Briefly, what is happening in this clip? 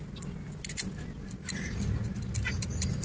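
Scattered small clicks and scrapes of a craft knife cutting plastic binding strips and knocking against bonsai wire wrapped around a ficus bonsai's roots, over a steady low hum.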